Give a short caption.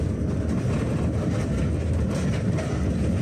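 Ride noise inside a KTM-28 (71-628-01) low-floor tram under way: its wheels running on the rails and its traction drive giving a steady low rumble.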